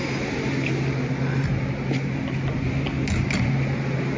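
A steady low mechanical hum, with a few knocks and rubs from the phone being handled close to the microphone; the loudest knock comes about three seconds in.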